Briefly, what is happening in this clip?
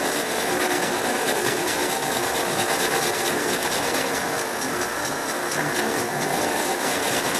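Pencil rubbing and scratching across paper as a drawing is shaded in, under a loud steady hiss with a faint hum.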